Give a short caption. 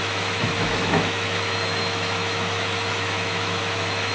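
Hetty HET 160 bagged cylinder vacuum cleaner running steadily, a motor hum with a thin high whine, with scattered clicks and knocks as its plastic nozzles and wand are handled.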